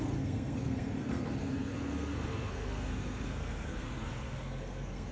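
Street traffic heard while moving along the road: a steady engine-like drone that changes about two and a half seconds in to a deeper low rumble, over constant road noise.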